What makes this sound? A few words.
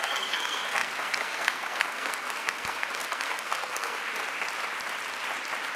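applause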